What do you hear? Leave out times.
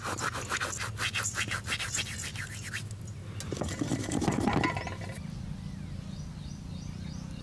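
Hands working dry maida flour with ajwain and salt for samosa dough: light rustling.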